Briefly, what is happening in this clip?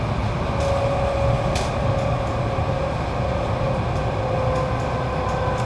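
Hankyu electric commuter train running along the line, heard from inside the front car.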